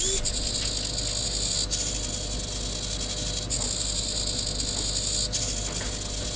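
Small RC hobby servo sweeping back and forth without pause. Its little geared motor whirs, and the sound changes about every two seconds as it reverses at each end of its travel.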